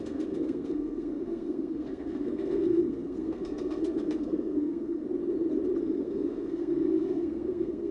Pigeons, R.Delbekestraat Zoersel, KLANKLANDSCHAP#3 (BAS)
Zoersel, Belgium